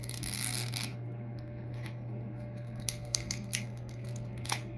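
Small cardboard mystery-figure box being torn open by hand: a rasping tear about a second long near the start, then light crinkles and clicks as the packaging is handled.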